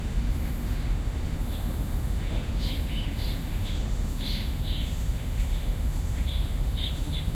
Lane, Section, Zhōngyāng North Rd, Beitou District - in the morning
Taipei City, Taiwan, 8 November